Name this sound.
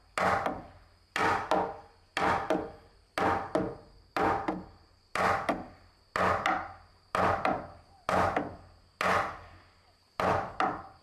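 hammer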